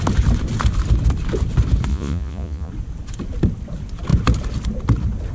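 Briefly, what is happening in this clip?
Landing net and its pole knocking and tapping against a small boat as a small flathead is netted and lifted aboard: a string of sharp knocks of varying loudness over a steady low rumble.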